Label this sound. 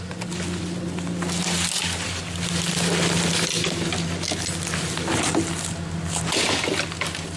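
wood cracking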